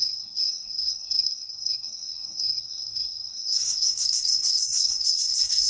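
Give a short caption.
Crickets chirping.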